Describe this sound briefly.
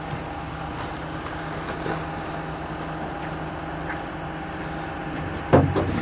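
Dump truck engine idling steadily.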